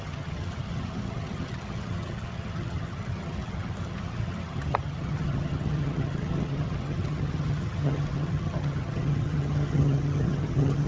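Steady rain falling, under a low rumble that grows louder about halfway through.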